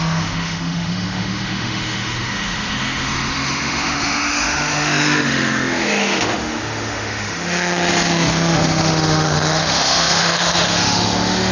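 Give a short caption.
Stock car engine running at speed on a short oval track.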